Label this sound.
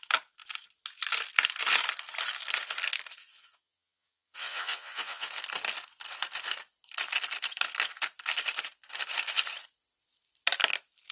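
metal parts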